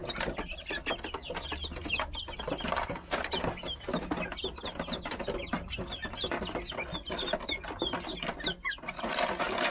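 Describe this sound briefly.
Young Golden Laced Polish chickens clucking while pecking and scratching at gravel: a dense run of quick little clicks and ticks.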